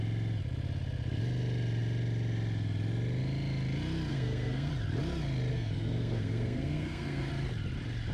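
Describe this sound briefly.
Adventure motorcycle engine running under way, its revs rising and falling again and again as the throttle is worked.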